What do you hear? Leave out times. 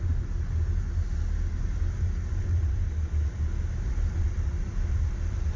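Low, steady rumble of an off-road vehicle's engine and tyres moving slowly over a rocky mountain trail.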